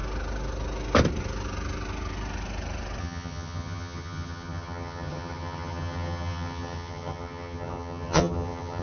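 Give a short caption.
Mazda Bongo Friendee's WL-T 2.5-litre four-cylinder turbo-diesel idling with a steady low hum.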